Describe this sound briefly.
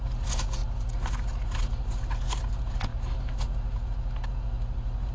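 Handling noises from a plastic RC car chassis being turned over and set down on a workbench.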